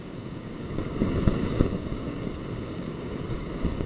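Steady microphone hiss with rustling handling noise and two soft low thumps about one and a half seconds in.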